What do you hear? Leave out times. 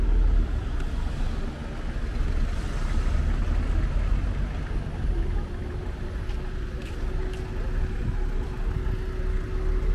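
Street traffic: cars running and passing over a continuous low rumble.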